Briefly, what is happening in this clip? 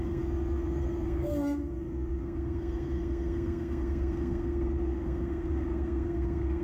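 A pair of Class 37 diesel locomotives passing at low speed, their engines running with a steady deep drone and rumble.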